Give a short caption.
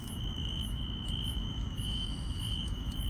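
Chorus of night grass insects: one sings a steady pulsing trill, while higher-pitched chirping comes and goes above it, over a low rumble.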